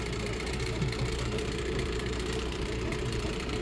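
A vehicle's engine running steadily with a low, even drone, heard from aboard the vehicle as it moves slowly across a pasture.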